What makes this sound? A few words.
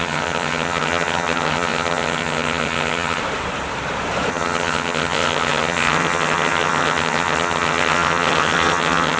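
sea waves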